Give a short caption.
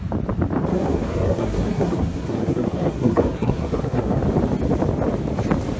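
Wind buffeting a phone's microphone over waves breaking and washing against jetty rocks.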